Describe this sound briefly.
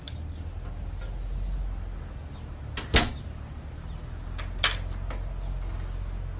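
A door being opened and handled: a few sharp clicks and knocks.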